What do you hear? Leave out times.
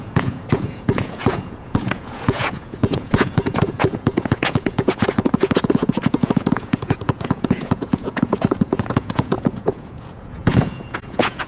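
A basketball player moving on a paved court.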